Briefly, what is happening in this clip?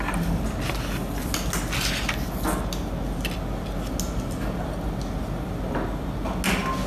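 Sparse, light clicks and taps from a pointed tool and a mother-of-pearl strip being handled on a lacquered box.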